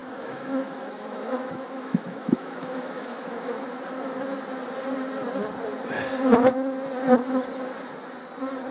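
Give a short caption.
Honeybees buzzing over an open hive: a steady hum whose pitch wavers slightly. A few sharp knocks as the wooden hive frames are handled.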